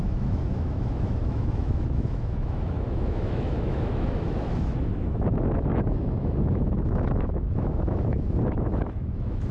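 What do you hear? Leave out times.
Strong mountain wind buffeting the microphone.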